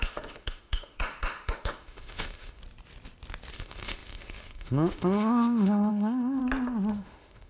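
A clear plastic bag crinkling in quick, irregular crackles as it is opened and handled to be filled with a spoon. About four and a half seconds in, a person's voice holds one long, slightly wavering note for about two seconds.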